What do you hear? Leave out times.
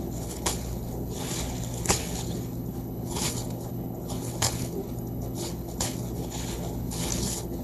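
Thin plastic produce bags crinkling and rustling in short, irregular bursts as bunches of fresh cilantro are pulled out of them.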